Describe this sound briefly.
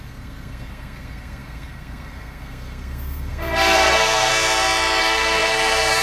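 Diesel passenger locomotive approaching with a low steady rumble.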